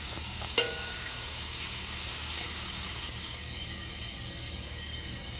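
Propane hissing through the valve and fittings as liquid propane is transferred into a 40 lb cylinder. There is a single sharp click about half a second in, and the hiss drops to a quieter level about three seconds in.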